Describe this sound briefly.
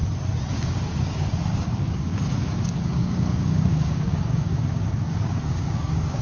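Steady low rumble with a hiss over it.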